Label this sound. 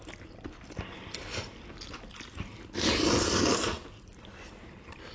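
noodle slurping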